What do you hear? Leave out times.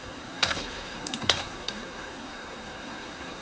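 Computer keyboard typing, faint.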